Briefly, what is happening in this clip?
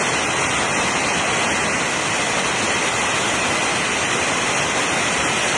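Steady rush of wind over an outside-mounted camera on a Cessna 177RG Cardinal in flight.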